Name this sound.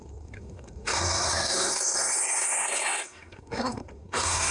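circular saw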